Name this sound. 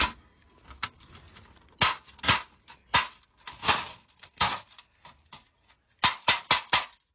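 heat exchanger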